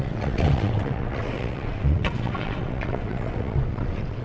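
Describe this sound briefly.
Ice skates gliding and scraping across rink ice, with steady wind rush over the microphone and a low steady hum.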